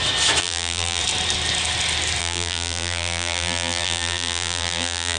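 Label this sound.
scrubbing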